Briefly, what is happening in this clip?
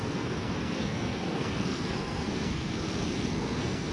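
Sea surf breaking and washing over shore rocks, mixed with wind buffeting the microphone: a loud, steady rush with a heavy low rumble.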